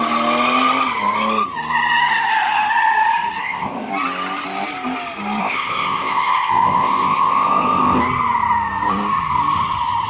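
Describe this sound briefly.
Competition car on a slalom course.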